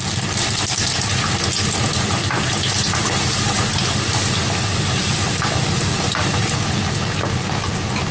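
Hot oil sizzling steadily around dough rounds frying in a pan, with many scattered sharp pops and crackles, as a metal spoon bastes the hot oil over the dough to make it puff up.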